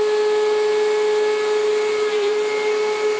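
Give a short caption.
DeWalt 735X thickness planer starting up and running with a steady whine. Its pitch dips briefly several times as a thin pine board, taped to a melamine carrier board, feeds through the cutterhead.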